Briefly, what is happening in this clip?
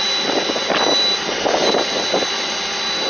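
Trim router whining.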